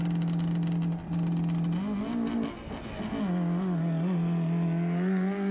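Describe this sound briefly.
Off-road competition vehicle's engine revving hard.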